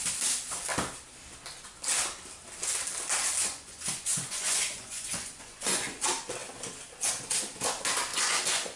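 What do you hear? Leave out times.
Foil wrappers of O-Pee-Chee Platinum hockey card packs crinkling and tearing as the packs are ripped open, with the box cardboard and cards handled: irregular runs of sharp crackles.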